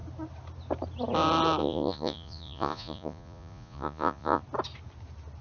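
Chickens clucking close by as they peck at bread. About a second in comes one longer drawn-out call, followed by several short clucks.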